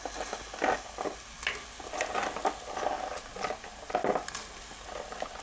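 Raw crab pieces going into a clay pot of frying masala, with irregular soft knocks and clatter against the pot and ladle over a faint sizzle; the loudest knock comes about four seconds in.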